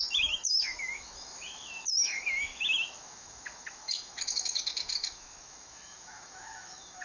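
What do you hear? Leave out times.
Male orange-headed thrush singing loudly: a varied string of whistled phrases and fast rattling trills, run off one after another as it brings out its repertoire of imitated calls.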